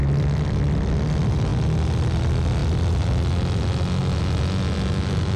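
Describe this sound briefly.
1972 short-stroke Norton 750 Commando's parallel-twin engine running hard under racing load, heard from on board with wind rush.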